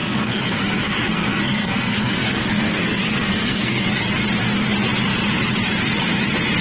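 Marinated fish steaks sizzling steadily as they fry in oil in a pan, with a constant low hum underneath.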